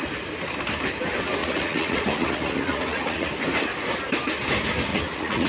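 Train running along the line, heard from inside a carriage at the window: a steady rumble of the carriage with the wheels' rapid clickety-clack over the rails.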